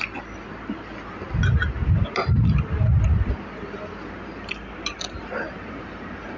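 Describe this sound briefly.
A person eating a rice bowl with crispy fried chicken: chewing and small clicks of a metal spoon against the bowl.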